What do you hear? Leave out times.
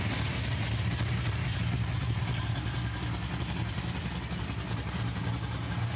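A car engine running steadily close by, with a strong low hum under a broad hiss.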